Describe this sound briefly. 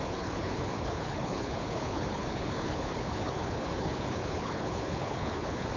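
Steady rushing noise at an even level.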